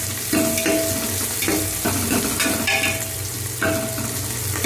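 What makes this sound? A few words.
frying food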